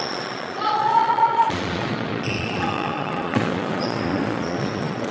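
Table tennis ball ticking off the table and bats during play, over the babble of voices in a large, echoing sports hall.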